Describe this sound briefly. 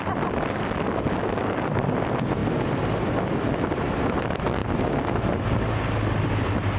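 Wind buffeting the microphone on a moving motorcycle, with the motorcycle's engine running underneath.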